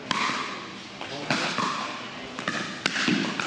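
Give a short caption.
Pickleball paddles striking a plastic ball in a rally.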